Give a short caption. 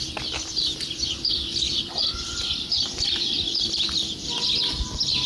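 Many small birds chirping in a dense, continuous chatter, with a few scattered knocks.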